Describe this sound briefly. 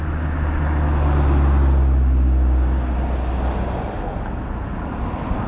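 Road traffic with heavy diesel logging trucks passing: tyre and engine noise.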